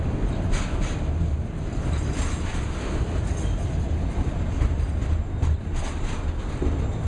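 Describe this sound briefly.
Tail end of a freight train of bi-level auto rack cars rolling past at speed: steel wheels on rail with a steady low rumble and irregular clicks as the trucks cross rail joints.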